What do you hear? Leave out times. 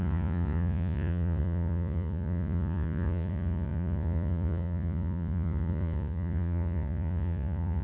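Dirt bike engine running steadily at low revs on a grassy slope.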